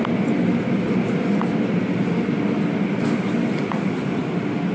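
Automatic tunnel car wash heard from inside the car: its machinery and water spray run steadily, with three short sharp knocks spaced a second or more apart.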